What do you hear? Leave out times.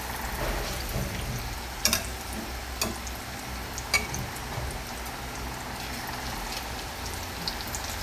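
Breaded banana cheese balls deep-frying in oil in a metal wok on low heat: a steady sizzle.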